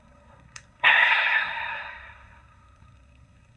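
A man's loud, breathy "aah" of satisfaction just after a swallow of drink. It starts suddenly about a second in and trails off over a second and a half, after a faint click.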